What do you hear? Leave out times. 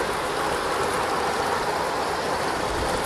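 Aster Union Pacific FEF 4-8-4 live-steam model locomotive running on an elevated garden railway.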